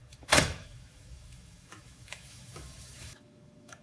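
Börek being turned in an enamelled cast-iron frying pan: one sharp, loud knock about half a second in over a low steady rumble. The rumble stops abruptly about three seconds in, leaving only a few faint clicks and taps.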